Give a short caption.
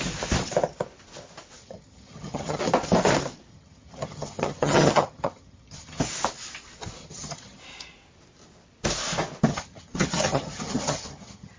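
Irregular rustling, scraping and knocking of a cardboard shipping box being handled and closed.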